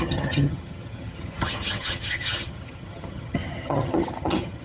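A cloth rubbing and wiping over the plastic parts of a laser printer's drum unit, with a few light plastic clicks and knocks as the parts are handled a little after the middle.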